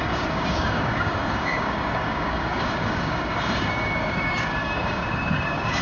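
Steady low rumble of diesel locomotives, with the brakes of a Class 66 freight locomotive squealing in thin high tones from about three and a half seconds in and a few short squeaks near the end.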